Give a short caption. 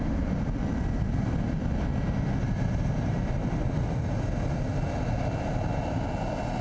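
McDonnell Douglas MD-87's twin rear-mounted Pratt & Whitney JT8D turbofans running at low taxi power as the jet taxis on the apron: a steady jet roar with a thin high whine.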